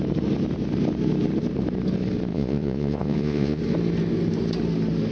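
Engines of autocross sprint buggies running steadily at constant speed, with a low even hum and no revving or passing, and wind noise on the microphone.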